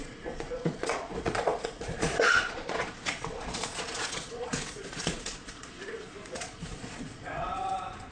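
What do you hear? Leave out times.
Plastic shrink wrap torn off a trading-card hobby box and the foil card packs inside handled, with crinkling and sharp crackles throughout.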